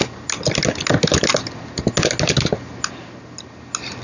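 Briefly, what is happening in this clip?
Typing on a computer keyboard.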